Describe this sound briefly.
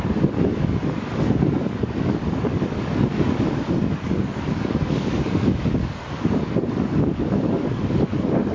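Gusty wind blowing on the microphone, a rough low rumble that swells and eases, over the wash of choppy sea waves.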